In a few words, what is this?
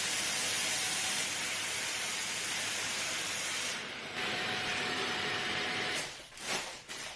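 vacuum cleaner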